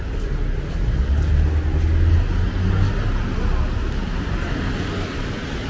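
Street traffic: a motor vehicle passes with a low engine rumble, loudest about one and a half to two and a half seconds in, over steady tyre and road noise.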